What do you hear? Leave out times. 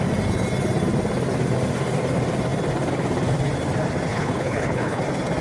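Westland Sea King search-and-rescue helicopter lifting off and climbing away, its rotor and twin turbines making a loud, steady noise with a low hum underneath.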